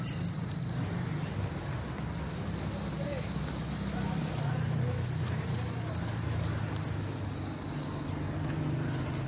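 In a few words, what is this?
insects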